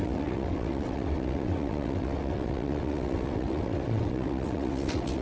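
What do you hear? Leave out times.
Inside a moving Bombardier Flexity Outlook low-floor streetcar: a steady low rumble of the wheels and drive, with scattered short clicks and rattles.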